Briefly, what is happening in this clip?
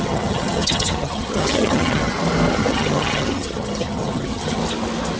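Water sloshing and splashing against the side of a fishing boat at sea, over a steady low hum and low wind rumble on the microphone, with scattered small knocks.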